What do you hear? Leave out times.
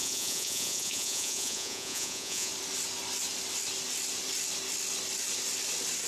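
Kitchen tap running into a stainless steel sink as rice is rinsed in a rice cooker pot.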